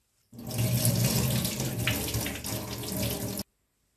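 Tap water running into a glass bowl of rice in a steel sink while the rice is rinsed, starting about half a second in and cutting off abruptly about three seconds later.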